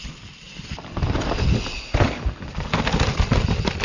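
Mountain bike clattering over rough forest trail, with irregular knocks and rattles that grow denser from about two seconds in, over a low, uneven rumble of wind on the microphone.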